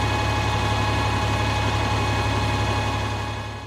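A motor vehicle engine running, a steady low hum with a few faint steady tones above it, fading out near the end.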